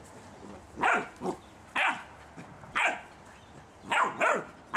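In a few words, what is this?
dog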